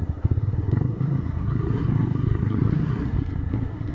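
Suzuki Gixxer 150 Fi's single-cylinder four-stroke engine running under the rider, the engine note picking up about a second in and easing off a little past three seconds in.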